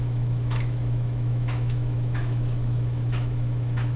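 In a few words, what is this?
clock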